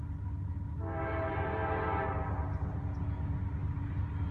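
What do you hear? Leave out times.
Approaching CSX freight locomotive's air horn.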